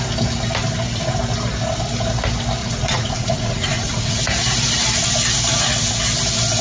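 A spoon stirring and mashing boiled potatoes in a bowl, knocking against the bowl in a few sharp clicks now and then, over a steady hiss that grows louder about halfway through.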